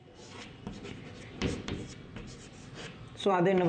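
Chalk writing on a blackboard: faint, short scratches and taps of the chalk as letters and an arrow are written, with one sharper stroke a little before the middle. A man's voice starts speaking near the end.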